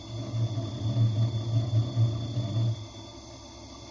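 Faceting machine at work: a low, uneven rumbling grind for about three seconds as the stone is pressed against the spinning lap, then it stops.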